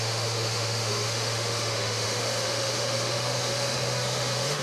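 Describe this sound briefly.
Turbocharged International Harvester diesel tractor pulling a weight-transfer sled at full throttle. Its engine note sinks steadily as the sled's load builds and the engine lugs down.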